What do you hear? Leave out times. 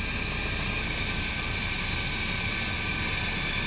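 Eurocopter BO-105 helicopter in flight, heard from inside the cabin.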